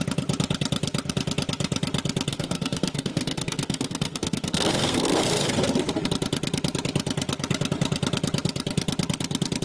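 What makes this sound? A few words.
motorcycle engine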